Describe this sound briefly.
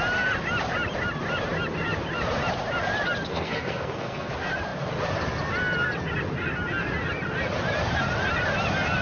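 A flock of flamingos calling.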